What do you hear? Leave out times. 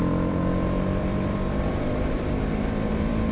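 TVS Apache RR310's 312 cc single-cylinder engine pulling under acceleration in urban mode, its power limited to 26 PS, from about 60 to 95 km/h. Its pitch climbs slowly over the rush of wind noise.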